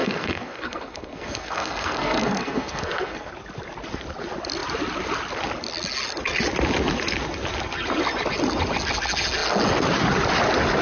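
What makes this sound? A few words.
water splashing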